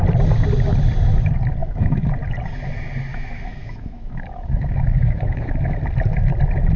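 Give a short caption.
Water moving around a submerged camera, heard from underwater.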